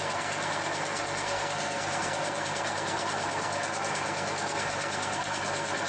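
Film projector running: a steady motor hum with a fast, even clatter of the film transport.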